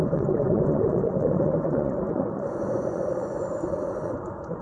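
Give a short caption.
Scuba diver breathing through a regulator underwater: a low rumble of exhaled bubbles that swells and fades.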